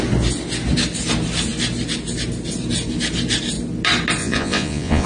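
A block of Pecorino Romano drawn over a handheld rasp grater: faint, repeated scraping strokes, with a few sharper clicks about four seconds in.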